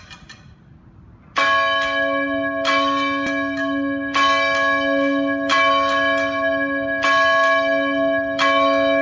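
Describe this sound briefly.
Church bell tolling.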